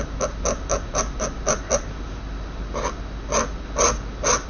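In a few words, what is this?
dip pen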